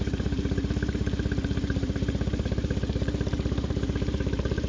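2020 Mercury 15 HP four-stroke EFI outboard idling steadily with an even, rapid pulse, run on its trailer out of the water.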